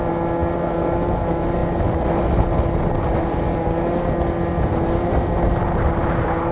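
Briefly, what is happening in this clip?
Aprilia SR50R scooter's 50 cc two-stroke single-cylinder engine under way.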